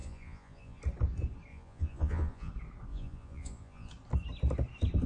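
Computer mouse clicks and keyboard taps, with a few low thumps on the desk, as a search is typed into a chart's menu. Small birds chirp faintly in the background.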